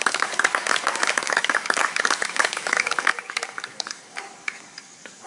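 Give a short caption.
A small crowd clapping.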